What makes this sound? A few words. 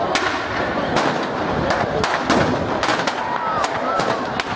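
firecrackers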